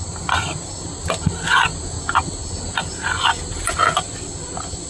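Steady high trilling of night insects such as crickets, with scattered sharp clicks and a few short rustles over it.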